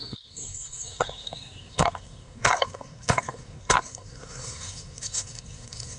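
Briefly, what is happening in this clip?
Kitchen knife striking a wooden cutting board.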